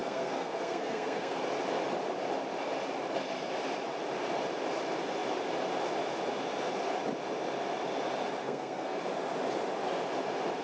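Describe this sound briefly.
Stockholm Metro C6 subway car running at speed, heard from inside the car: a steady rolling rumble of wheels on rails.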